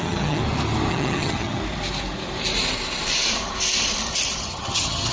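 A heavy diesel engine running at low revs, loudest in the first second and a half and then fading to a lower hum. From about halfway in, short crunching hisses come roughly twice a second over it.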